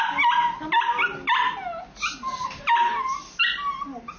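Newborn puppies crying: a string of short, high-pitched squeals, about two a second, some sliding down in pitch at the end.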